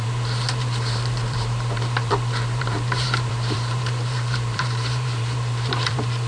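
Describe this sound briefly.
A sheet of paper being folded and creased by hand on a table: soft rustling and scraping with scattered light ticks, over a steady low hum.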